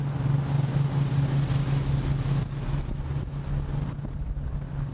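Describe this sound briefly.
Steady low drone of a fishing boat's engine running at sea, mixed with gusting wind on the microphone and the rush of breaking seas.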